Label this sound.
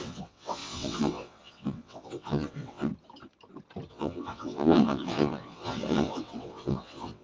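water against hull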